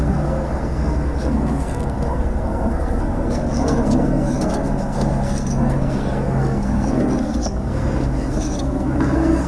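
Freshly rebuilt Stihl 034 Super chainsaw engine with a new piston and cylinder being turned over by hand: the piston makes a soft, even rubbing in the bore, with a few faint clicks.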